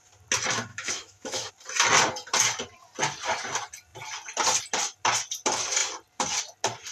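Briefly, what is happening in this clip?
Dishes being washed by hand in a basin: metal bowls and cups clink and knock against each other again and again, with bursts of water splashing several times.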